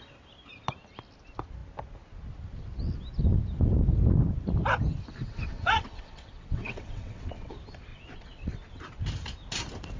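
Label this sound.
dog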